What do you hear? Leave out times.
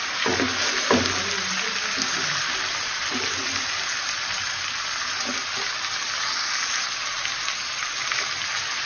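Chicken leg kosha gravy sizzling gently in the pan: a steady frying hiss.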